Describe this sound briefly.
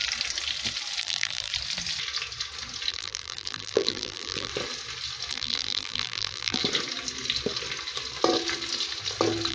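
Sliced red onions frying in hot oil in an aluminium pot: a steady sizzle made of dense fine crackles, with a few louder pops.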